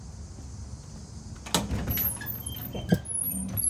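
A run of light knocks, clicks and rattles starting about two seconds in, from a door being opened and handled.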